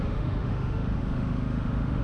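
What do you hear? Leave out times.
Motor scooter under way on a road: a steady engine drone mixed with wind and road noise.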